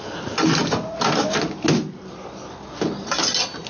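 Sheet-steel monitor chassis parts and a circuit board clattering and knocking as the board is worked loose by hand. The sound comes in four short bursts, the sharpest a single click about two seconds in.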